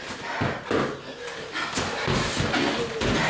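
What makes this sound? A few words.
footsteps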